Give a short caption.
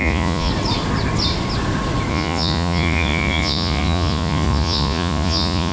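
Outdoor bird ambience.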